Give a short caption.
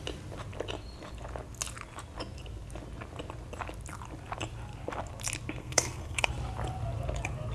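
Close-up mukbang eating sounds: biting into and chewing a soft malai chaap roll, a run of wet mouth clicks and smacks. A steady low hum runs underneath.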